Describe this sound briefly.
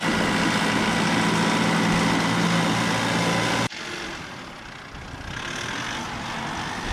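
Massey Ferguson 1759 compact tractor's 59-horsepower diesel engine running steadily just after being started, heard in several edited clips.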